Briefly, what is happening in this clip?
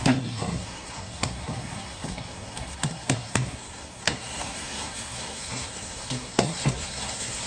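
A metal ladle scraping and clanking against a wok as egg fried rice is stir-fried, the knocks coming in irregular clusters over a steady sizzle.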